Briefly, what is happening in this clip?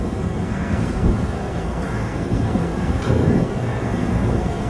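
Outdoor roadside ambience: a low, uneven rumble with faint voices in the background.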